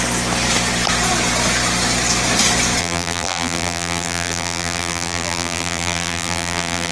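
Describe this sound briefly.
Aquarium bubble curtain bubbling steadily: an even watery hiss over a steady low hum, with a few sharp clicks scattered through.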